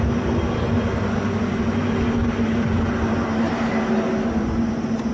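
Steady low rumble with a droning hum, like a running engine or motor traffic.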